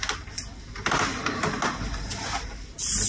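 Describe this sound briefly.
Handling noise of a seated person turning sideways on a wooden chair.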